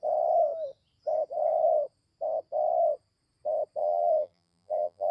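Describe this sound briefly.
Spotted dove cooing.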